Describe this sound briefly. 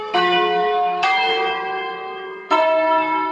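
A five-bell peal in D of swinging church bells, cast by Pruneri in 1953 and rung electrically, gets going. After a quiet start with two faint clicks.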